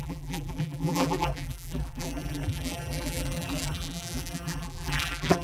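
Snitty vinyl cutter sliding along a sheet of wrap vinyl on a tabletop, cutting it in half: a steady scratchy rasp lasting a couple of seconds, with a sharp knock on the table near the end.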